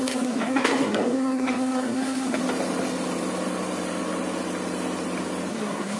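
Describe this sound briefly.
Komatsu PC200 excavator's diesel engine working steadily under hydraulic load as the machine pushes over trees.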